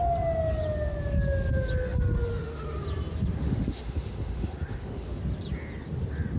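Passenger train slowing under its brakes: a high whine falling steadily in pitch dies away about two and a half seconds in, over low knocks and rumble of wheels on the rails.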